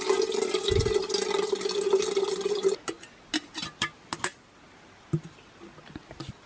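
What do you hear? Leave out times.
Metal clinks and knocks of kitchen utensils and a stainless steel hand juicer.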